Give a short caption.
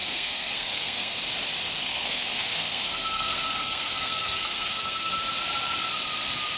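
Massed chatter of a large roost of white-cheeked starlings in street trees, thousands of calls merging into a steady, even hiss.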